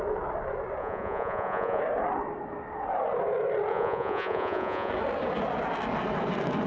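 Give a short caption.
F-15 fighter's twin jet engines roaring through a display pass. The pitch sweeps as the jet goes by.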